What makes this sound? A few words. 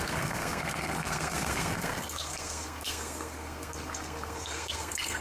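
simmering curry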